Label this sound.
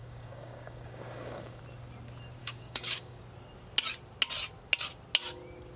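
spatula and wok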